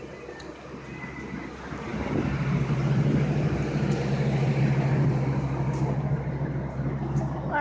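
A motor vehicle's engine running close by: a low, steady rumble that swells about two seconds in and eases off near the end.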